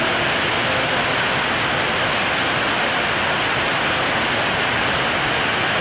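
Heavy rain falling steadily on corrugated metal and tiled roofs, with water pouring off the eaves.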